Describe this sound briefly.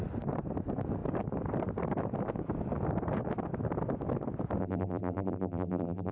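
A car driving along a rough road, heard from inside the moving car: a loud, steady rumble with many small clicks and knocks.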